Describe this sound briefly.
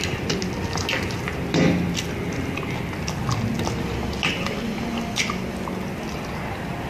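Close-up eating sounds: chewing, lip smacks and crunchy bites of fried fish and raw onion slices. They come as irregular sharp clicks and crunches.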